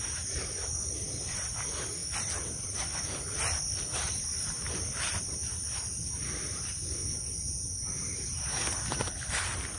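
Steady, shrill chorus of insects such as crickets, holding two high pitches throughout, with scattered soft rustles and steps through leafy vegetation.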